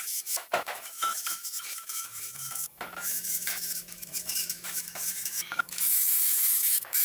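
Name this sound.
paint scraper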